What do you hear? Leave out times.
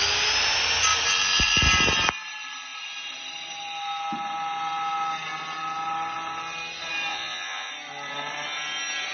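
Angle grinder with a diamond blade cutting ceramic tile.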